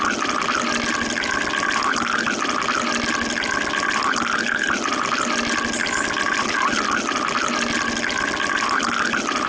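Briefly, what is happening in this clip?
Water running steadily out of a miniature tanker trailer's small outlet pipe and splashing onto sand.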